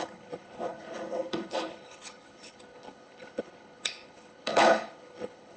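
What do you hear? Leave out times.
Hands rubbing and handling a cotton-yarn crochet piece.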